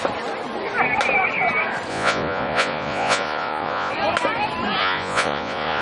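Sharp drumline clicks keeping a marching beat, about two a second with a few skipped beats, over voices and shouting.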